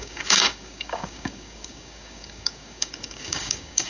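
Light clicks and taps of hard plastic action-figure parts being handled: a painted Transformers arm picked up off a table and set against the figure's torso. One sharper click comes about half a second in, then small scattered clicks.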